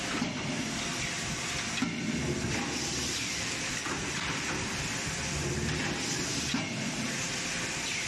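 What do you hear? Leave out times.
Hot die-forging shop at work.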